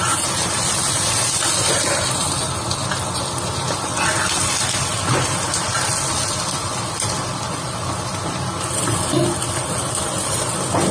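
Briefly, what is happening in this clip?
Raw beef mince paratha sizzling steadily on a tawa as it browns, with scattered crackles.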